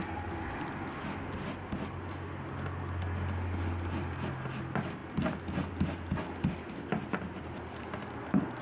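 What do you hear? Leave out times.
Handling noise from gluing paper: a glue stick is uncapped and rubbed across cardstock, with soft rubbing and scattered sharp clicks and taps.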